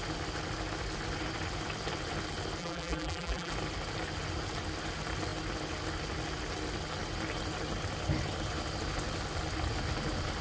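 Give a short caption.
Vegetable paella simmering in a wide pan: the broth bubbling steadily with a light sizzle.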